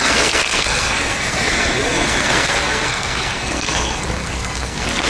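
Shallow seawater rushing and trickling over a rocky reef flat through seaweed, swelling as the wash surges in about half a second in and again near the end, with small splashes.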